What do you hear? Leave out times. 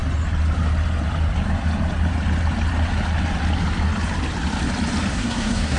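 Wind rumbling on the microphone.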